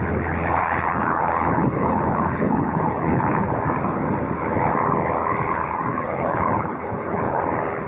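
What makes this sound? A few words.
propeller plane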